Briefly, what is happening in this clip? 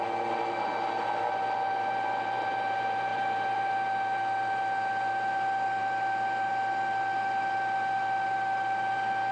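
Helicopter cabin noise in flight: a loud, constant rush of engine and rotor with a steady high whine made of several tones, heard from inside the cabin.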